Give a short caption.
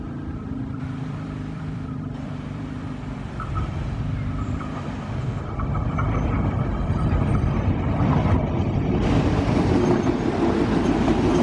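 Diesel multiple-unit train running past close by on the rails.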